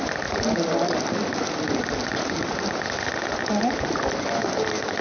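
Rain falling, with many small drops ticking close by and a steady patter.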